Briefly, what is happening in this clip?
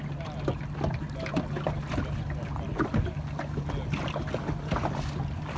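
The engine of a small motorboat running steadily at low speed, with irregular knocks of water slapping against the hull.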